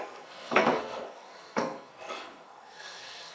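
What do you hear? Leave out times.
Wood River No. 7 jointer plane being pushed in short, uneven strokes over a block of wood, shaving it.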